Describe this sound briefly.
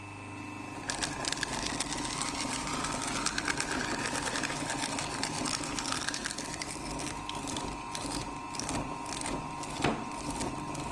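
Industrial twin-shaft shredder motor running with a steady hum.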